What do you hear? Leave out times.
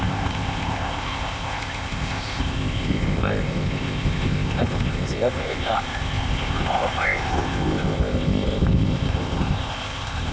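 Wind rushing over the microphone with a motorcycle engine running underneath while riding along.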